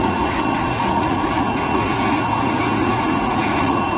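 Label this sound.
nail drill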